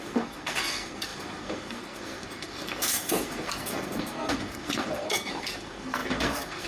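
Serving tongs and a spatula clinking and tapping against metal pots, foil trays and plates while food is served from a buffet: faint, scattered clinks and knocks, a handful over a few seconds.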